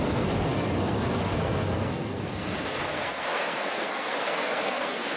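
Waterfall and rocky river rapids rushing steadily, a dense noise with a deep rumble underneath. About two seconds in, the sound cuts to a thinner, hissier rush of falling water as the rumble drops out.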